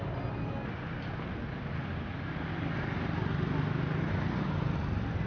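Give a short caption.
Busy street ambience of motor traffic running past.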